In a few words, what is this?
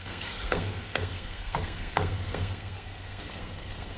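frying pan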